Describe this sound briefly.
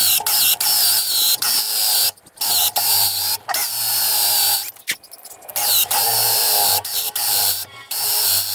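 Cordless drill driving a 35 mm hole saw into a solid timber vanity top.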